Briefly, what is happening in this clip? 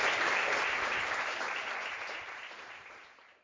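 Theatre audience applauding a curtain call.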